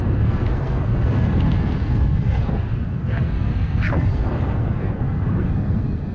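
Wind rushing over the camera microphone in a paraglider's flight, a steady low rumble of airflow, with a couple of brief scratchy sounds near the middle.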